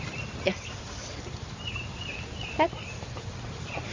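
Two short spoken words over small birds chirping intermittently in the background and a steady low hum.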